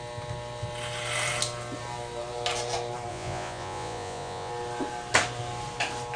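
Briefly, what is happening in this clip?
Electric hair clippers running with a steady hum. Short bursts of buzzing noise come as the blades cut through thick hair, and there are a few sharp clicks.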